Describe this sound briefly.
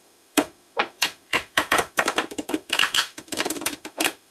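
Small magnetic metal balls snapping together with sharp, irregular clicks as sheets of them are pressed together and stacked, with stretches of softer rattling as the balls roll and settle against one another.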